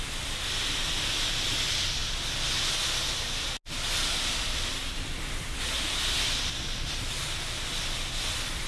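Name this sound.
hiss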